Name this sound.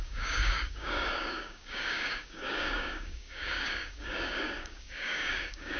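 breathing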